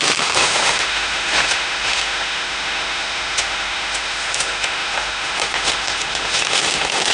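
Plastic ration packaging crinkling under hands: a burst of crinkling at the start as the brown plastic outer pouch is handled, then a few faint clicks, and another short spell of crinkling and clicking near the end as the clear plastic water-measuring bag is opened.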